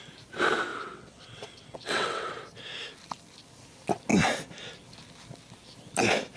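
A man's sharp, forceful breaths, four of them about two seconds apart, one with each rep of a set of heavy dumbbell lateral raises; the one about halfway through is the loudest. A few faint clicks fall between them.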